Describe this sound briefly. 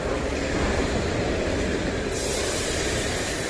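Freight wagons of an intermodal train, pocket wagons carrying lorry semi-trailers, rolling past close by with a steady rumble of wheels on the rails.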